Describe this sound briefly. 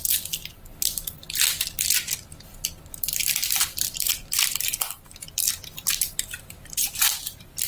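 Foil wrapper of a basketball trading-card pack crinkling and tearing as it is opened by hand, in irregular crackly bursts with several louder rustles.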